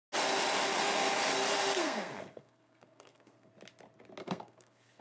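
Countertop blender running at full speed, blending celery pieces and water. About two seconds in it is switched off with a click, and the motor whine falls in pitch as the blades spin down. A few faint taps follow.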